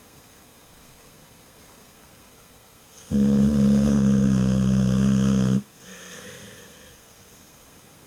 Bull mastiff asleep and snoring ... Olympus LS11 integral mics ...
Helperthorpe, Malton, UK, February 2017